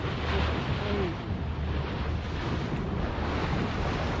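Wind buffeting the microphone over the steady rush of water along the hull of a small boat under way.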